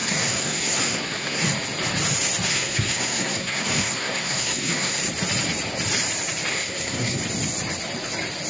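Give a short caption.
Concrete batching plant machinery running.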